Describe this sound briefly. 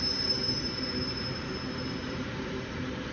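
Empty iron-ore gondola wagons of a long freight train rolling past, a steady rumble of steel wheels on rail.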